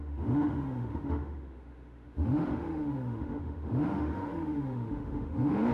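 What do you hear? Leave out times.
BMW X6 M Competition's 4.4-litre twin-turbo V8 through a Supersprint exhaust: a series of sharp throttle blips, each rising and dropping back, with idle between them.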